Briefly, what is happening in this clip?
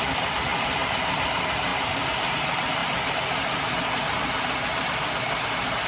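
Homemade magnet engine running, its 12-volt DC electric motor spinning shafts and magnet rotors on pillow-block bearings: a steady mechanical running noise with a faint hum.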